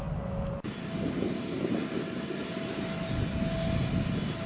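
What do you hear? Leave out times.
Airliner engines running: a steady whine over a low rumble.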